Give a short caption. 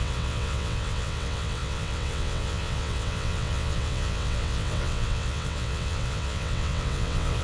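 A vehicle engine idling steadily.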